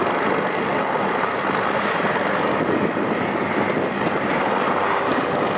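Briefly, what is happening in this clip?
MH-60S Sea Hawk helicopter running, a steady engine and rotor noise that holds level without change.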